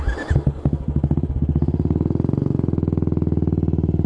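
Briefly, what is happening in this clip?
Royal Enfield Classic 350 Signals' single-cylinder engine running under way, a steady train of evenly spaced firing beats, through an aftermarket exhaust.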